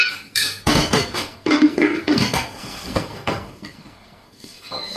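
Kitchen clatter: a quick run of clinks and knocks as a glass jar and white crockery bowls are moved and set down on a stainless steel worktop, a few ringing briefly, then quieter handling.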